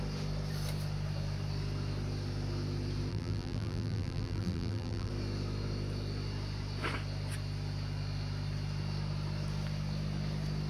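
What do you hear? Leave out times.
A steady low mechanical hum.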